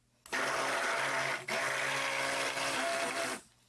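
Stick blender running in a bowl of soap-making oils, mixing white kaolin clay into them. It runs in two pulses, starting about half a second in, with a brief break partway through, and stops shortly before the end.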